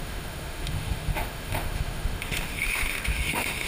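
Cardboard box and plastic packaging being handled: scattered light clicks and rustles, turning into denser crackling about halfway through.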